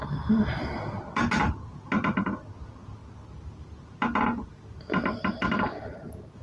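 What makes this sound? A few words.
balance scale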